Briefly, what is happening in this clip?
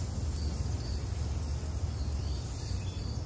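Nature ambience: birds chirping and trilling at intervals over a steady, evenly pulsed high insect chirp and a constant low rumble.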